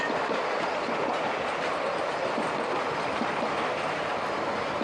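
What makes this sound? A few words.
steam train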